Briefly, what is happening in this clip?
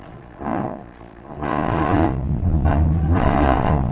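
Handheld fetal doppler on a late-pregnancy belly: bursts of whooshing static as the probe is moved about.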